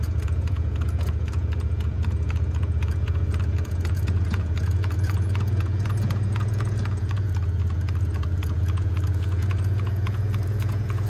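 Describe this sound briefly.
Paso fino gelding's hooves striking pavement in its smooth, even four-beat gait: a rapid, steady patter of hoofbeats. Under it runs a loud, steady low rumble.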